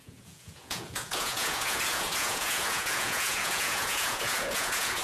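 Audience applause: a few first claps about a second in, swelling quickly into steady, full applause from the room.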